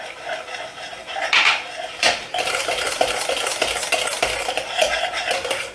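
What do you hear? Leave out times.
Wire whisk stirring a thick, pudding-like flour-and-milk paste in a stainless steel saucepan, its wires scraping the pan steadily.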